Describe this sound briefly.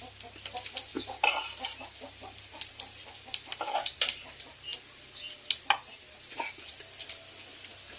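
A metal spoon knocking a few times against an enamel frying pan and a plastic blender jar.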